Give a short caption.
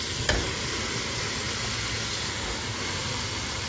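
Raw mutton pieces sizzling steadily as they go into hot oil and fried spices in a pressure cooker.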